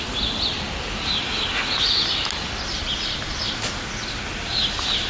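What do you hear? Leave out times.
Small songbirds chirping and trilling in short, repeated phrases.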